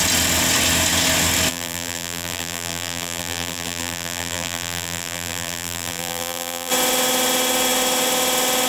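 Iseki combine harvester running while it harvests naked barley, a steady machine hum with a strong low rumble. About six seconds in the rumble drops away and a steadier humming whine takes over as grain pours from the combine's unloading spout into a bag.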